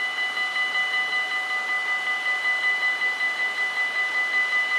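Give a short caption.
Mechanical bells of a Dutch automatic level crossing ringing continuously in an even pulse as the barriers come down.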